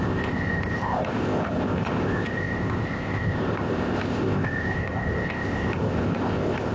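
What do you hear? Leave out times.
Water rushing and splashing along the hull of a boat under way, with wind on the microphone and many sharp ticks.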